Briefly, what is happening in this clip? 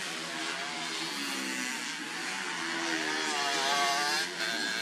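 Grasstrack race motorcycles with standard underbone ('bebek') engines revving hard as they accelerate and shift gears, the engine pitch rising and falling again and again as several bikes pass.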